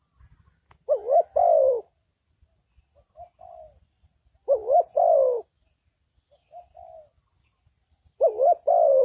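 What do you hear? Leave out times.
Spotted dove cooing.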